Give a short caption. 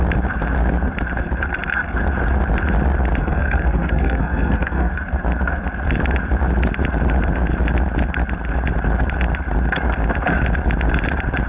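Mountain bike ridden over a dirt and gravel trail, picked up by an action camera riding along: continuous rattling and clattering of the bike and tyres over the rough surface, over a steady low wind rumble on the microphone.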